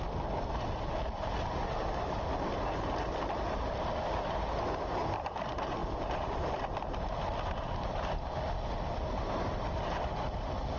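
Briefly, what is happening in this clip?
Steady, loud rush of wind on the microphone and tyres rolling on asphalt as a low vehicle runs downhill at speed.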